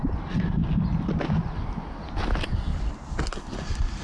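Camera handling and movement noise: an uneven low rumble on the microphone as the camera is turned, then several sharp clicks and rustles in the second half as the crop-cover netting over the bed is grabbed and pulled back.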